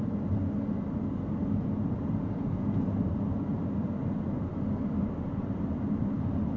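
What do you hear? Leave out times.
Steady low road and engine rumble heard inside a moving car's cabin.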